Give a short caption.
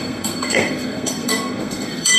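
A metal spoon clinking against a glass mixing bowl as a bass ceviche is stirred: several light clinks with a brief ring.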